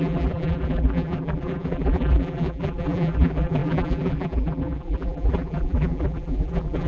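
Heavy wind buffeting on the microphone of a Vespa LXV 150 scooter cruising at speed, with the scooter's small single-cylinder engine and tyre noise running underneath in a steady rumble.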